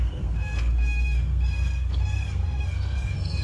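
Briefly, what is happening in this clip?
Birds calling.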